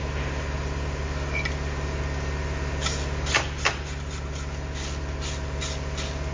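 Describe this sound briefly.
A steady low mechanical hum with scattered sharp clicks and knocks.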